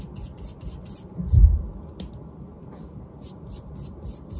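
Flat brush spreading glue over paper in a run of short brushing strokes, more of them near the end, with one dull low thump about one and a half seconds in.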